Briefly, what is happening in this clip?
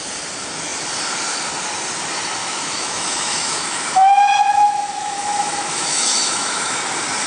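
GWR 57xx pannier tank locomotive hissing steam at a standstill.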